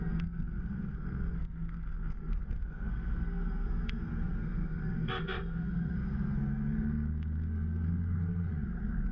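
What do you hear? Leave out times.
Motorcycle engines in a group ride: a low rumble while stopped.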